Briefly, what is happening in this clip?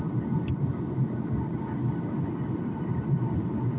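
Steady cabin rumble of a Boeing 737 MAX 9 airliner in flight, its CFM LEAP-1B engines and the airflow heard from inside the cabin, with faint steady higher tones over the low rumble.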